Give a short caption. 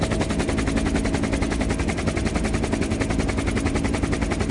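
Helicopter rotor chop and turbine noise heard from inside the cabin, a steady fast pulsing with a hum underneath.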